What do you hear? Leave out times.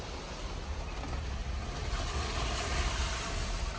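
Jeep Wrangler driving up a rocky dirt trail in four-low, heard from inside the cab as a steady low rumble.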